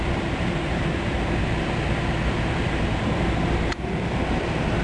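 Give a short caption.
Twilight Express sleeper train running slowly, heard from inside the suite carriage: a steady rolling noise of wheels on rails.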